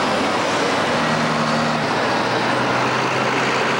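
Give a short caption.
Super Stock pulling tractor's multi-turbo engine running flat out under the load of the sled.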